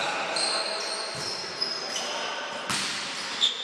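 Volleyball rally in a large gym hall: sharp hand-on-ball hits at the start, about one and a half seconds in and about three seconds in, with short high squeaks of sports shoes on the court floor and players' voices, all echoing in the hall.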